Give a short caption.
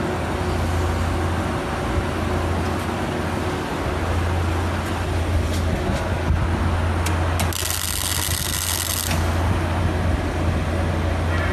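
Band saw butt welding machine giving a steady low electrical hum.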